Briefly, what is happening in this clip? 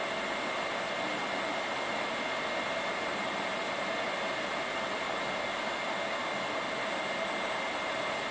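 Hot air welding machine's blower running steadily, a constant rush of air with a thin high whine, as its heater warms up to the 400 °C set temperature.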